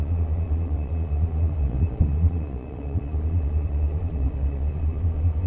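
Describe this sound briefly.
Three XR class diesel locomotives hauling a grain train, their engines running with a deep, steady rumble as they approach slowly.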